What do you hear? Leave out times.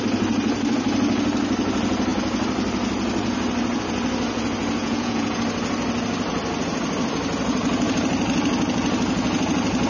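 Honda XR250's single-cylinder four-stroke engine idling steadily, with a steady high-pitched whine above it.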